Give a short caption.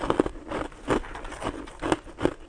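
Close-miked crunching and chewing of soft, powdery ice coated in matcha powder: bites breaking off and dense crackling as the ice is chewed.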